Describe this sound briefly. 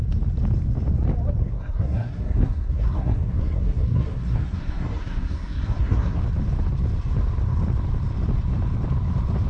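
Wind buffeting the microphone of a rider's camera on a fixed-gear track bike at race speed: a loud, steady low rumble.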